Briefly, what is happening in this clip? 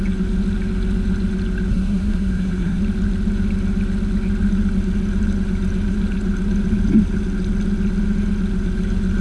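A boat motor running steadily at one pitch.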